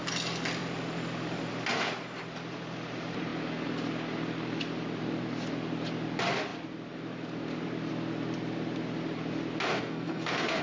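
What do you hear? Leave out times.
Hand tools (clamps, pliers, a wire brush) clanking as they are set into the steel drawers under a welding table, with drawers sliding and knocking, in scattered sharp clanks. A steady low hum runs underneath.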